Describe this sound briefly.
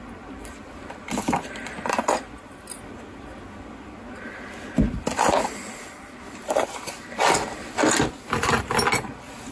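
Small metal saddle-clamp parts, nuts and washers clinking against each other and the plastic tray as they are picked out of rust-remover liquid, in several short bursts of clinks.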